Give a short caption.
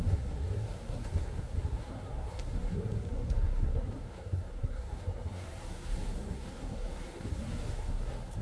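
Steady low rumble with a constant hum from a ship's running machinery, its level wavering unevenly throughout, with a couple of faint clicks.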